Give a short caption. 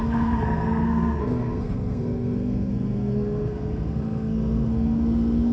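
Ford 6.0 Powerstroke turbo-diesel V8 accelerating hard, heard from inside the cab.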